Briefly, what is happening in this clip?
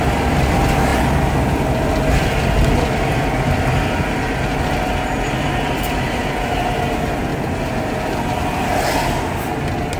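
Cabin sound of a 1979 Ford Granada 3.0 automatic on the move: its 3.0 V6 engine and road rumble, with a whine that the driver suspects comes from the differential.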